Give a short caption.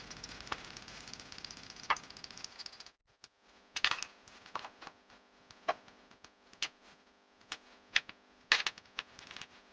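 Scattered faint clicks and clinks of hand tools and engine parts being handled in a car's engine bay, a few coming in quick clusters.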